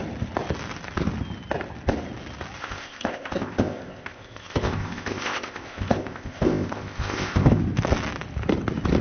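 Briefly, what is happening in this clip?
Aerial fireworks going off in a steady barrage: rapid, overlapping bangs of shells launching and bursting one after another, with only brief lulls.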